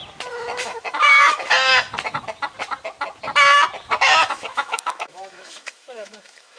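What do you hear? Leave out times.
Chickens clucking and calling, with a rooster crowing.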